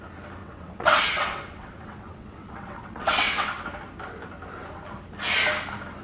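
A man's sharp, forceful exhalations, three of them about two seconds apart, timed with repeated explosive barbell cleans.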